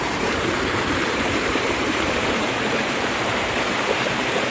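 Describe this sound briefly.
Rushing water of a small waterfall pouring between granite boulders.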